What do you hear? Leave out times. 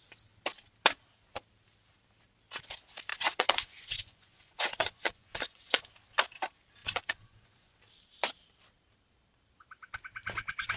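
Irregular sharp knocks and taps of bamboo being worked by hand.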